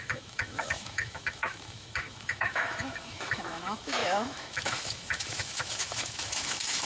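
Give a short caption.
A horse moving under a rider on a dirt pen, heard faintly.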